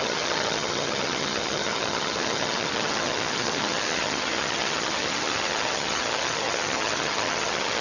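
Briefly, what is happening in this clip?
Steady running noise of harvest machinery, a grain truck and combines. For the first two-thirds it is a steady rushing noise.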